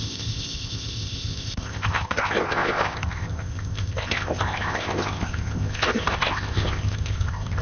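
Water around a canoe: irregular swishing and splashing against the hull over a steady low rumble.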